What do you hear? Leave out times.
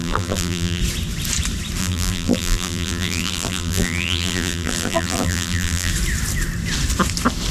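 Chickens clucking in several short bouts, with scratchy rustling and clicks from foraging in dry leaves and compost. Now and then there are short rising chirps.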